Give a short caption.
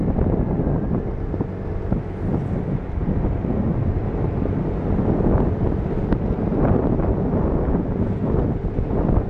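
Wind rushing over the microphone of a moving Yamaha Tricity three-wheeled scooter, with the scooter's engine running steadily beneath it as a faint, even hum.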